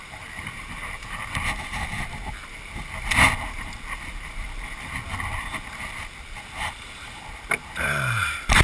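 Rustling and rubbing of a body-worn action camera against clothing and zip-line harness gear as the wearer moves about, with a loud knock about three seconds in. Near the end a brief falling whine ends in a sharp, loud clack, the loudest sound here.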